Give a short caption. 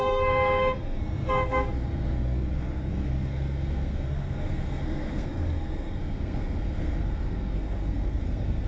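A vehicle horn honks.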